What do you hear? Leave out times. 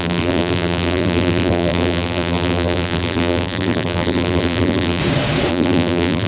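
Hummingbirds' wings humming as several birds hover and dart around hand-held feeders.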